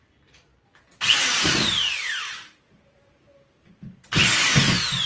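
Handheld electric drill run in two bursts of about a second and a half, starting about a second in and again near the end. Its motor whine falls in pitch through each burst, and the first winds down as it stops.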